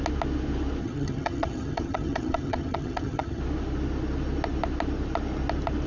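Keypad presses on a KONNWEI KW310 OBDII scan tool as its arrow button is pressed again and again to scroll a list. They come as short, sharp ticks about five a second, in three quick runs with pauses between, over the steady low hum of the car's engine idling.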